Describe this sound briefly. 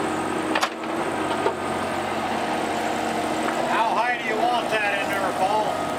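Kubota mini excavator's diesel engine running steadily under load, with several sharp knocks as the bucket digs and scrapes through rocky soil.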